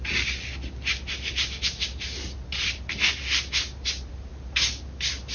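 Paintbrush swishing across paper in a run of short, faint strokes as paint is laid on, starting under half a second in.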